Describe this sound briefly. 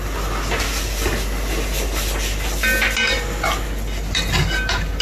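Metal serving tongs clinking against a heavy pot and each other as spaghetti is lifted out.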